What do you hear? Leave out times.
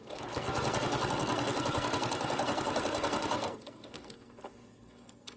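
Electric sewing machine stitching bias tape through six or seven layers of fabric and batting, working hard because of the thickness.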